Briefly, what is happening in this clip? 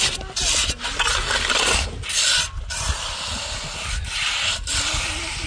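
Steel trowel scraping and spreading cement mortar along the top of a row of concrete blocks, in repeated rough strokes with short pauses between them.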